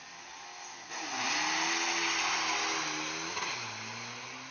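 Diesel pickup truck launching hard off a drag-strip start line: the engine revs climb and hold at full throttle, drop at a gearshift about three and a half seconds in, then fade as the truck runs away down the strip.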